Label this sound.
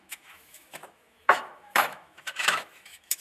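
clinking objects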